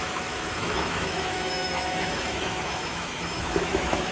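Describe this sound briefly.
Tineco cordless wet-dry floor washer running as it is pushed over a tiled floor.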